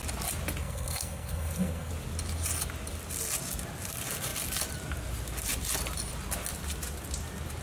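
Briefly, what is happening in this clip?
Axe blade knocking and scraping against a fire-singed cow's leg, rasping the charred skin and hair off the hoof on a concrete slab.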